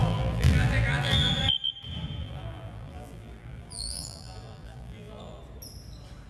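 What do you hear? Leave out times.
Basketball bouncing on a hardwood court with sneakers squeaking in short high-pitched chirps.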